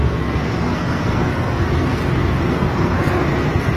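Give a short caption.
Steady low rumble of city road traffic.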